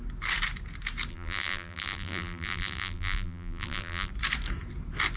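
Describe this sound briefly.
YJ MGC 5x5 magnetic speedcube being turned quickly by hand.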